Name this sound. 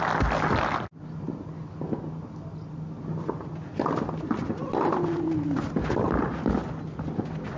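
tennis ball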